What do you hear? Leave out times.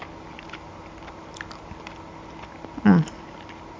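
A woman chewing a forkful of chicken in barbecue sauce: faint, scattered soft mouth clicks.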